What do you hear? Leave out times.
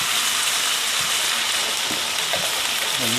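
Pieces of white-breasted waterhen meat and fresh turmeric sizzling steadily in hot oil in an aluminium pan, stirred now and then with chopsticks: the searing stage that firms up the meat before it is braised.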